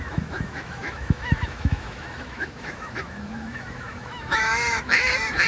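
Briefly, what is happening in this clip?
Hunters blowing waterfowl calls.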